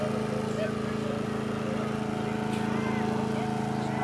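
A small engine running steadily at a constant speed, with faint voices of people in the background.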